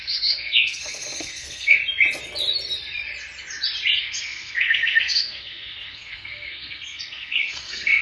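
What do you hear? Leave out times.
Birds chirping and twittering, many quick calls and short trills one after another without a break.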